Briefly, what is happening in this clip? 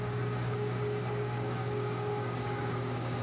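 Floating crane machinery running with a steady low drone.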